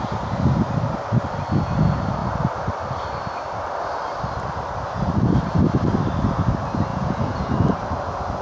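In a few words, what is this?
wind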